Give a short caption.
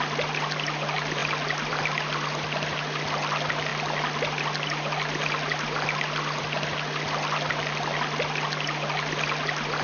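Shallow woodland stream running over stones, an even rush of water with fine splashes, with a steady low hum underneath.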